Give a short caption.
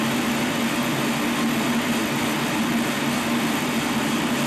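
Sonofresco fluid-bed coffee roaster's blower running steadily in its cool-down cycle with the gas off, pushing air through the freshly roasted beans: a loud, even rush of air with a steady low hum.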